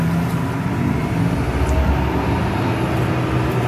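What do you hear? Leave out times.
A cat meowing, with scattered crinkles and clicks of a plastic bag and newspapers being handled and pounced on.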